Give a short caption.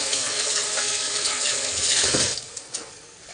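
Kitchen tap running into the sink while hands are rinsed under the stream.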